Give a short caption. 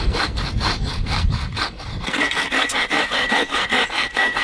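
Bow saw cutting through firewood logs in quick back-and-forth strokes, in several runs with short breaks between them.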